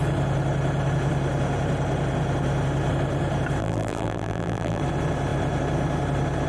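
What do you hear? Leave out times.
Diesel engine of an LS backhoe idling steadily, a constant low hum with no change in speed.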